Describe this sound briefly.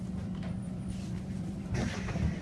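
Interior noise of a Kawasaki Heavy Industries C151 metro train car on the move.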